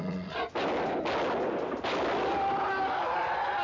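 Horror-film soundtrack excerpt. A low growling voice ends about half a second in. Then comes a sudden loud noisy burst that fades over a couple of seconds, and after it a long held high cry.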